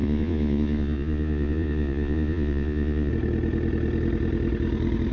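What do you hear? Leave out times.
2008 Yamaha R6's inline-four engine idling steadily through an Akrapovic megaphone exhaust.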